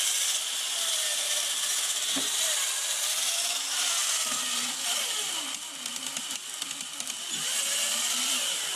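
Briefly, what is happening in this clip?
Robot 2001 toy robot's small electric motor and plastic gears whirring steadily.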